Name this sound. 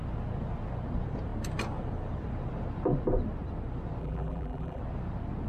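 knock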